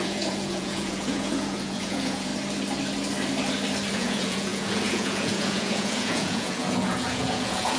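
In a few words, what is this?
washing machine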